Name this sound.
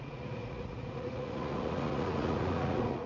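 freight train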